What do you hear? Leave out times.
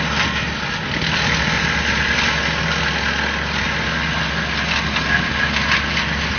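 Woodland Mills TF68 PRO PTO-driven wood chipper running off a compact tractor and chipping evergreen branches.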